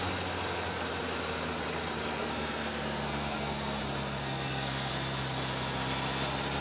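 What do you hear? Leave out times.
Engine of the filming vehicle pulling uphill, heard on board over a steady rush of wind and road noise. The engine pitch holds steady, rises gradually under acceleration and drops abruptly at gear changes.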